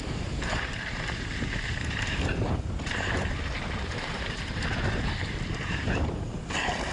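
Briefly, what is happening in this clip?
Wind buffeting the camera microphone over the noise of a mountain bike's tyres rolling fast over loose gravel on a downhill descent. The noise is steady and loud.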